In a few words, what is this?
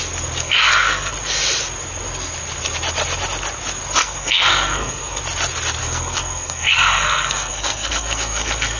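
machete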